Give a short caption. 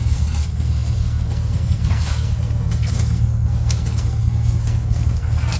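Apple tree leaves and branches rustling, with scattered short snaps and clicks, as gala apples are picked by hand from a ladder, over a steady low rumble.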